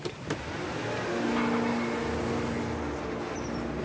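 A car engine running as the car rolls into a garage, swelling from about a second in, with two or three sharp clicks near the start.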